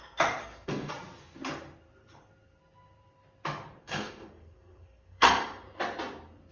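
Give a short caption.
Kitchen clatter: about a dozen separate knocks and clunks of things being handled and set down at a counter, with a cupboard or door knocking shut among them, spaced irregularly with short quiet gaps.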